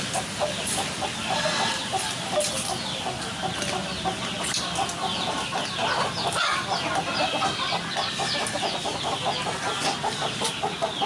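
Chickens clucking, a steady run of short repeated clucks with higher chirps over them and a few sharp clicks; one louder call about six and a half seconds in.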